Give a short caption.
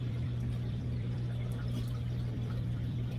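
Saltwater aquarium equipment running: a steady low hum from the pump and powerhead, with water trickling and bubbling.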